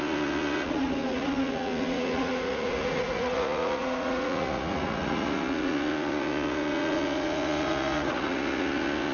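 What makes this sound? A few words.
race car engine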